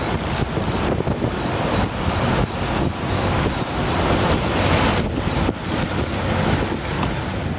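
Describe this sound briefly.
Steady ride noise from on board a moving 1950s Ford Fairlane: engine rumble, tyre and road noise, and wind.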